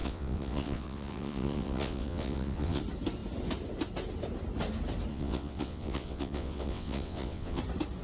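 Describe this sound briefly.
R32 subway train pulling out of the station and passing close by: a steady heavy rumble with wheels clicking rapidly over the rail joints.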